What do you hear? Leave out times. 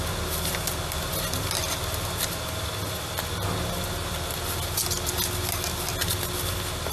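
Knitting needles clicking and rubbing faintly as stitches are knitted, a few irregular soft ticks over a low steady hum.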